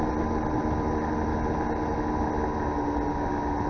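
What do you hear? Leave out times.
Onboard sound of an electric RC pusher glider in flight, slowed to half speed: the motor and spinning propeller give a steady whine over a constant rush of wind noise.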